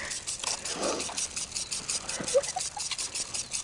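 Twiggy branch dragged along a concrete sidewalk: a rapid, even scratching of twigs on the pavement, with a few short squeaks over it.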